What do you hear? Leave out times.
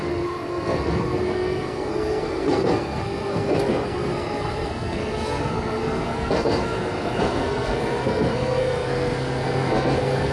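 Interior running sound of a Meitetsu Bisai Line electric train. The traction motors hum in several tones that slowly rise in pitch as the train gathers speed.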